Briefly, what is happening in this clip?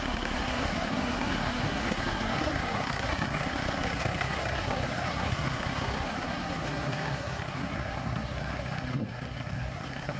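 Four-cylinder turbo diesel engine of a 2022 Kubota M4-061 tractor running steadily as the tractor drives slowly across gravel.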